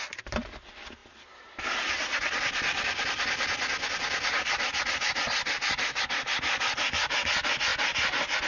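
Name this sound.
scrub brush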